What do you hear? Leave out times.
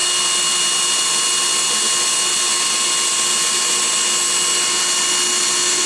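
Greenworks cordless drill running steadily at high speed.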